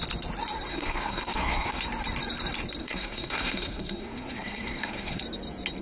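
Spinning fishing reel being cranked, giving a rapid run of small metallic clicks as a hooked fish is reeled in against a strong pull.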